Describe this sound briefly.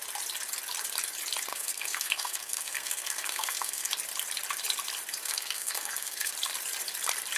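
Rainwater running and dripping in a rain gutter: a steady, dense patter of small drops over a constant trickle.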